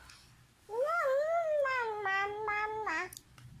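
A baby's long, high-pitched vocalizing call, starting about a second in and lasting a little over two seconds, rising slightly and then gliding slowly down in pitch with a few small breaks.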